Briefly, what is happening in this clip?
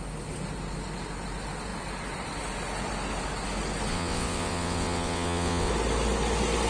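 Scania 124G 400's six-cylinder diesel engine running under load as it hauls a lowbed trailer past at close range, with tyre and road noise from other traffic.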